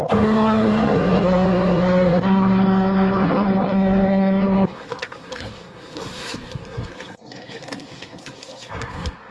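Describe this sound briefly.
Outboard motor on a small boat running at speed.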